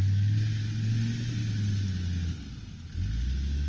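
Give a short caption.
Off-road 4x4's engine revved up and down over and over.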